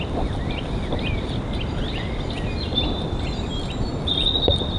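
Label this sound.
birds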